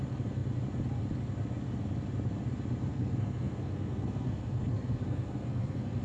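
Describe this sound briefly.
Caterpillar C13 ACERT diesel engine of a 2009 NABI 416.15 transit bus, running at a steady pitch with a loud, even low hum.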